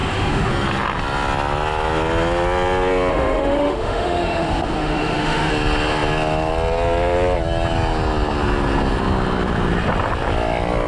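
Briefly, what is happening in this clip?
IMR GP20 pitbike engine revving hard on a lap, its pitch climbing through each gear and dropping back at every shift or lift for a corner, over and over.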